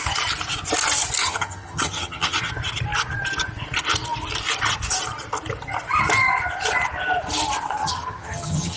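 Sharp clicks and knocks of a bamboo-slat bird trap cage being handled and set, loudest about a second in, with chickens clucking in the background.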